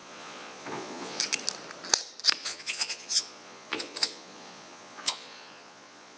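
Sharp metallic clicks and taps of small steel hydraulic-valve parts being handled: a metal sleeve and a pick tool clinking against the valve body. The clicks come in a quick run from about one and a half to three and a half seconds in, then a few single ones later.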